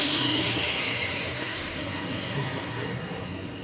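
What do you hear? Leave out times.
High-speed electric spindle of a CNC router running free without cutting: a loud, steady, high-pitched whine.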